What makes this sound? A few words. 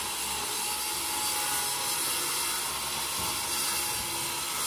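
nail gun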